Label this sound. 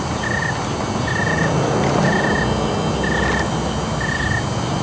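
outdoor ambience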